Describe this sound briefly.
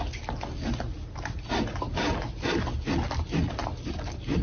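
Samoyed licking and chewing at a plate: a string of irregular wet smacks and clicks.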